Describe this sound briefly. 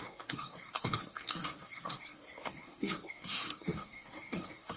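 Fingers mixing rice with tomato chutney on a metal plate.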